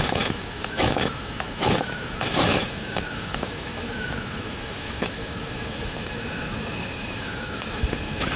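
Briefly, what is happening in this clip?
Insects trilling steadily in a forest.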